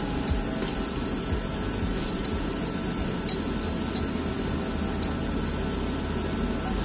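Pot of mustard greens simmering under a glass lid: a steady hiss and hum with a few light ticks scattered through.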